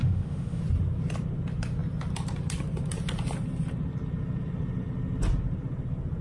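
Light clicks and crinkles of a plastic snack wrapper being handled as a mango mochi is taken out, with a couple of soft thumps, over a steady low hum.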